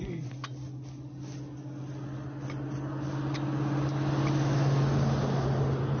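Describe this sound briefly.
Vehicles passing one after another close by on a two-lane road, with tyre and road noise swelling and fading as each goes by. A tow vehicle pulling a flatbed trailer loaded with a mini excavator goes past with a strong steady engine note.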